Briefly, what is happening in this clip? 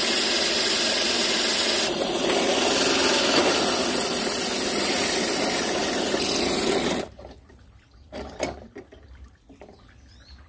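Bench drill press running a hollow core bit down through a block of stone under a jet of cooling water.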